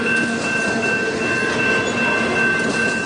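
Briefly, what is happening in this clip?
Double-stack intermodal train's loaded container well cars rolling past: a steady rumble and clatter of steel wheels on rail. A level-crossing bell rings steadily over it.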